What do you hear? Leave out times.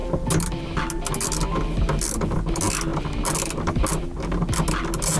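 Wrench working a stiff 10 mm self-locking hex nut on the ventilation box of a Smart fortwo 450: many sharp, irregular metal clicks and scrapes as the nut is turned.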